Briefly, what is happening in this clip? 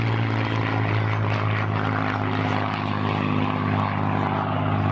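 Supermarine Spitfire's V12 piston engine running at display power in a fly-past.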